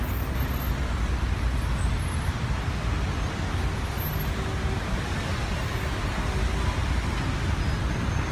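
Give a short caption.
Steady road traffic noise: a continuous low rumble of many vehicles driving past.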